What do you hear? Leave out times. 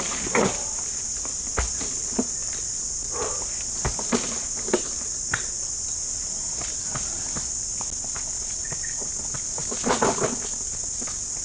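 Steady high-pitched chorus of insects.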